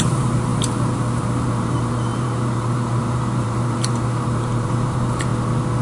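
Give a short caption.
Steady low hum of room background noise, with a handful of faint, short clicks scattered through it.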